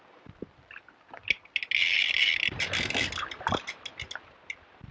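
Water splashing in a river: it starts about one and a half seconds in, is busiest for the next two seconds, then breaks up into scattered splashes.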